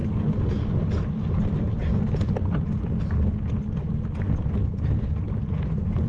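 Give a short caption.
Wind buffeting the microphone of a mountain bike's action camera while riding over a dirt track, a steady low rumble with scattered clicks and rattles from the bike on the rough ground.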